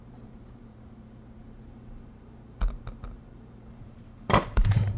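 Hard plastic battery cases knocking against a glass bathroom scale as batteries are swapped on and off it: a few light clicks about three seconds in, then a cluster of louder clunks near the end as a heavy lead-acid deep-cycle battery is set down.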